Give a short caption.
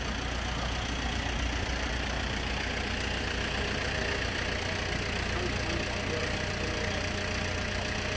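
An engine idling steadily.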